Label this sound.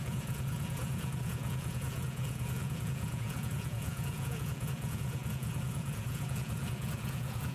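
car engine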